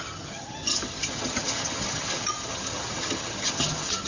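Metal kitchen utensils knocking and clinking against a cooking pot over a steady high hiss, with one short ringing clink about halfway through.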